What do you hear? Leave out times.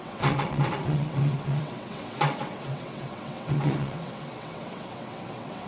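A sponge rubbing and scrubbing over a microwave oven's metal casing, wiping off degreaser and grease. It comes in short irregular bouts, with a few knocks as the sponge and hand bump the casing.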